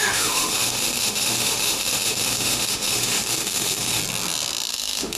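Film viewer running: a steady hiss with irregular crackling clicks over a low hum. The lowest hum stops about four seconds in, and the clicking thickens near the end.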